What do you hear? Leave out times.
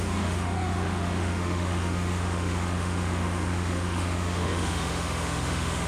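Firewood processor's engine running steadily, driving the hydraulics.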